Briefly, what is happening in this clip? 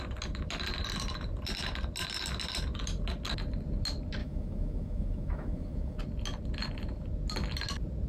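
Ice cubes clinking against a tall glass as an iced latte is stirred.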